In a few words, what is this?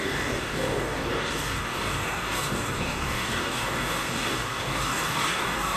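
steam locomotive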